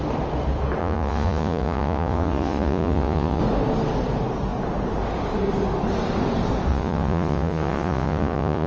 In an abbey in Caen, Normandy, people visiting and walking, recorded with Zoom H6